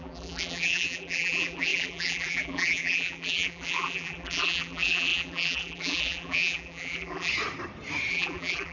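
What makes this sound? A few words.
monkey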